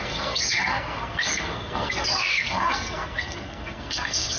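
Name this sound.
animal calls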